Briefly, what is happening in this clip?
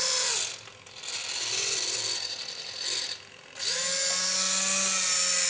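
Small servo motor and plastic gear train tilting a camcorder in a homemade camera sphere, whining in several short bursts.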